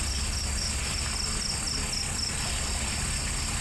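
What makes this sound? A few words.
cricket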